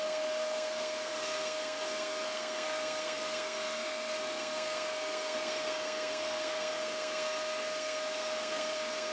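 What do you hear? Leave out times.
Vacuum cleaner running steadily, fitted with a hose and brush nozzle, a constant whine over a rushing hiss. Its pitch rises slightly now and then.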